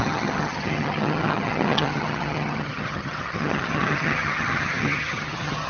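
Wind buffeting the microphone on a moving bicycle: a steady rushing rumble and hiss of moving air.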